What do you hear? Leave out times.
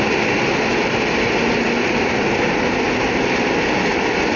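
PKP class EN57 electric multiple unit pulling away.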